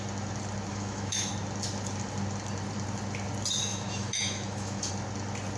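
Spoon and fork clinking against a ceramic plate while eating, a few short clinks over a steady low hum.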